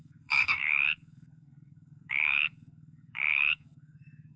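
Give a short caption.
A frog croaking again and again.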